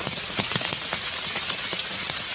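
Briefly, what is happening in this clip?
Heavy rain falling on forest leaves: a steady hiss with many small drop ticks on top.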